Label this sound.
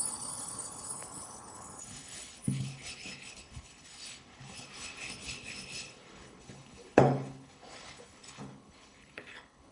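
rolling pin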